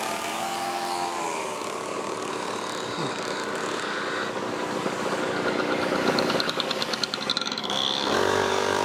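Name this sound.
moped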